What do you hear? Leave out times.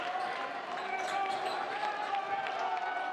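Live basketball game sound in a gymnasium: a ball bouncing on the hardwood court, with sharp ticks, over a steady murmur of crowd voices.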